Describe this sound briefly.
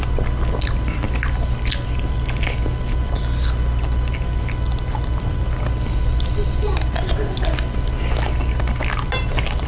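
A person chewing and eating macaroni pasta, with scattered short clicks of a metal spoon against the plate. A steady low hum runs underneath.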